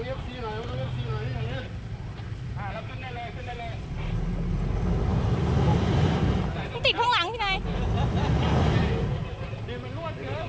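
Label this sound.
SUV engine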